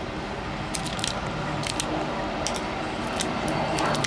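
Plastic keycaps being pulled off a HyperX Alloy FPS mechanical keyboard and set down on a cloth: irregular small sharp clicks, about eight over a few seconds.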